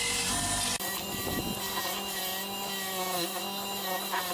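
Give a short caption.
Small 370-watt bench grinder with a wire brush wheel running, its steady motor hum under a hissing scratch as an aluminium moped cylinder head is pressed against the brush to scour off crust and corrosion. The motor's pitch sags briefly a couple of times when the part is pushed in harder.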